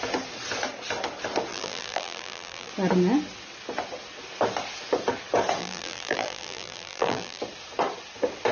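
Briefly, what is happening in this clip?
A spatula stirring thick mango halwa in a nonstick pan.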